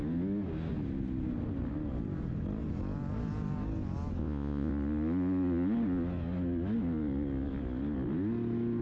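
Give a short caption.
Motocross bike engine heard from on the bike, revving up and dropping back over and over as the rider accelerates and backs off through a rutted sand track.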